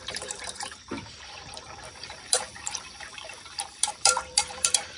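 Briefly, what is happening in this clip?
Glass stirring rod clinking rapidly against the side of a glass beaker as liquid is stirred, with faint sloshing. It is hydrochloric acid being stirred into a silver solution to precipitate silver chloride.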